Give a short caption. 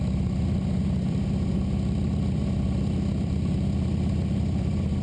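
Motorcycle engine running at a steady, unchanging speed.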